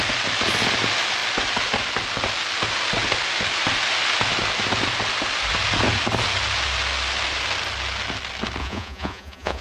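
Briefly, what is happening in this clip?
Fireworks going off: a dense crackling hiss of many small pops, like heavy rain, from crackling and glitter effects.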